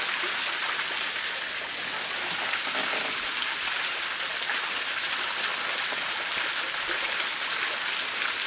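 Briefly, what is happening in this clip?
Steady, even hiss of running water, with no distinct splashes or drops standing out.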